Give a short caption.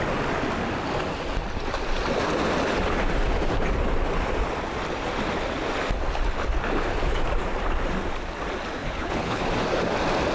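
Sea waves washing and breaking against jetty rocks in surges that swell and ebb, with gusting wind buffeting the microphone as a low rumble.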